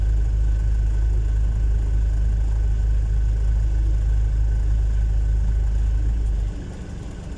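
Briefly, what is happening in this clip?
Steady low rumble of an Airbus A320-family airliner's jet engines at taxi power, heard from a distance.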